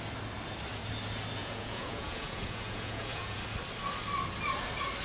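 High-pressure water jet spraying the underside of a raised vehicle: a steady hiss over a low machine hum. About four seconds in, a faint chirping tone starts, repeating roughly three times a second.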